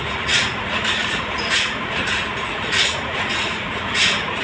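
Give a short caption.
Forklift engine running while it lifts and moves logs.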